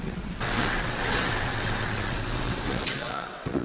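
Truck engine running as it pulls a trailer into the shop, shutting off about three seconds in.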